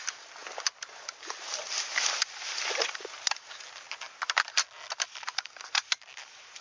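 Sharp, irregular clicks and ticks, thickest around four and a half to five and a half seconds in. Brush rustles as someone pushes through grass and leaves, fading at the start and returning near the end.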